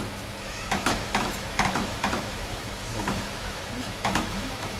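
Silicone spatula stirring thick, reducing milk in a nonstick frying pan: faint, irregular clicks and scrapes, several close together in the middle and one more near the end, as the milk thickens into mawa (khoya).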